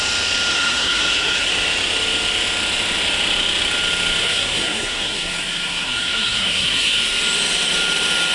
Presslufthammer/Betonschneidemaschine. Große Bergstraße. 07.10.2009 - Renovierungsarbeiten im Forum Altona